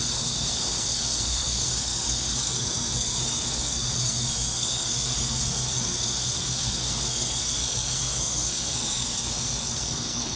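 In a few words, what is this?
insects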